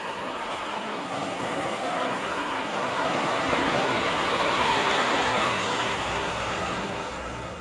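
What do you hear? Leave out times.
A road vehicle driving past.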